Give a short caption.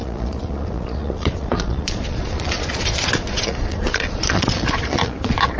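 Small wood fire in a steel campfire ring crackling faintly, with scattered sharp pops and clicks.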